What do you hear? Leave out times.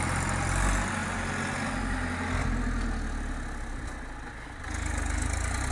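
Massey Ferguson 241 DI tractor's three-cylinder diesel engine running steadily while working under the weight of a full rear loader bucket.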